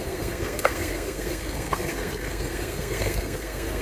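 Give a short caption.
Riding noise from a bicycle on a paved path: wind rushing over the microphone and a steady low rumble from the ride.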